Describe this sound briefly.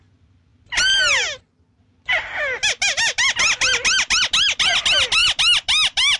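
White-browed crake calling.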